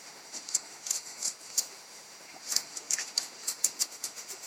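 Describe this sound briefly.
A small knife scraping scales off a small fish.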